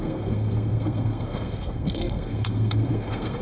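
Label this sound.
boat engine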